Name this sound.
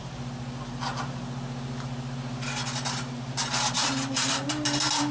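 drape sheet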